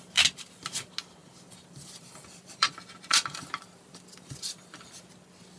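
Plastic cake-decorating tools handled on a work board: a few sharp clicks and knocks, the loudest two about two and a half and three seconds in, as the rolling pin is set down and a ball tool is picked up.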